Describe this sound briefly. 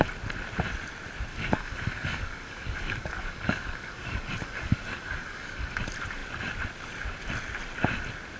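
Stand-up paddleboarding on the sea: water sloshing against the board and paddle, with low wind rumble on the microphone.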